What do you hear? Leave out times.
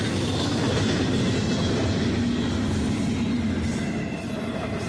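Double-stack intermodal well cars rolling past close by: a steady, loud rumble of steel wheels on rail, with a thin high-pitched wheel squeal wavering in and out.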